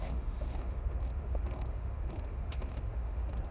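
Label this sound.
ratchet wrench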